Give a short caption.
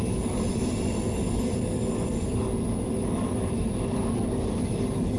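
Interior running noise of a Queensland Rail NGR electric multiple unit under way: the steady rumble of the train rolling on the rails, with a steady low hum and a faint high whine.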